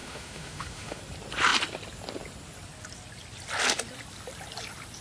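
Water splashing twice, about two seconds apart, as if scooped or churned by hand, over a faint low background hum.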